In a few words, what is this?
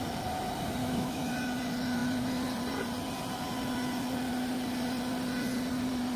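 CNC router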